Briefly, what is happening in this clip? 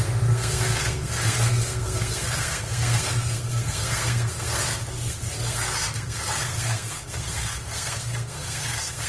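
Electroacoustic sound collage played over a loudspeaker.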